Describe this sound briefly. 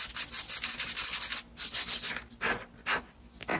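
Charcoal pencil shading on paper.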